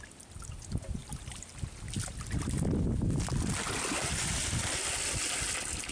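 Shallow muddy water sloshing and splashing as a round bamboo basket is dipped and lifted, with scattered soft knocks at first. From about three and a half seconds in, a steady rush of water pouring out through the basket's weave.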